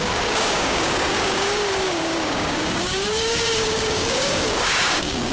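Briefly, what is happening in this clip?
ImmersionRC Vortex 250 Pro racing quadcopter's brushless motors and propellers whining, the pitch rising and falling with the throttle, over a steady rush of air, as picked up by the camera riding on the drone.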